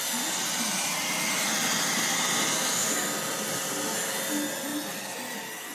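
Roomba robot vacuum running on a shaggy rug: a steady motor-and-brush whirr that fades near the end.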